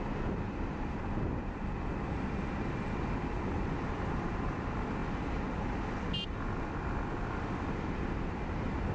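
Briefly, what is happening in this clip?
Yamaha MT-15's 155 cc single-cylinder engine running at steady cruising speed, with wind rush on the microphone.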